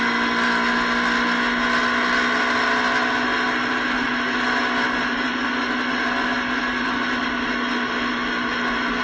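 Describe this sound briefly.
Motorcycle engine running steadily at highway cruising speed, holding a nearly constant pitch, under a continuous rush of wind and road noise.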